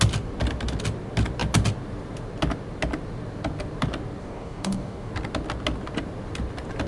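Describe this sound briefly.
Typing on a full-size computer keyboard: a continuous, irregular run of key clicks, coming in quicker flurries and sparser stretches.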